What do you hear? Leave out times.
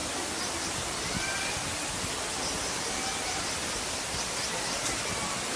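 Steady hiss of outdoor ambience.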